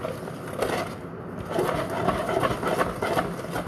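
Hand wire whisk beating cake batter in a bowl, with irregular clicks of the wires against the bowl.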